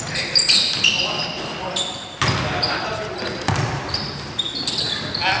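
Basketball game sounds on a hardwood gym floor: a ball bouncing with a few sharp thumps, and many short high-pitched sneaker squeaks as players cut and stop.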